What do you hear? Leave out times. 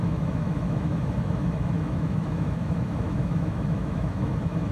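Packaged gas heating unit (gas pack) running steadily with its burners firing on first stage: a continuous hum and rumble from the inducer motor, burner and blower.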